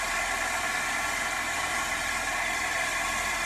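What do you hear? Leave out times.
Steam escaping from a standing LNER A4 Pacific steam locomotive, No. 4498 Sir Nigel Gresley, in a loud, steady hiss.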